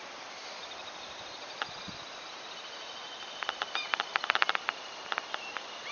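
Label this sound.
birds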